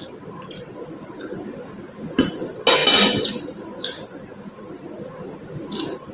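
Metal fork clinking against a plate twice about halfway through, the second strike louder with a short ring, followed by a few faint clicks.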